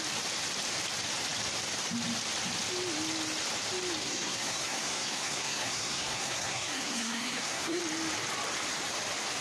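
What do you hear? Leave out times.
Heavy rain falling steadily on ground and roofs, a dense even hiss.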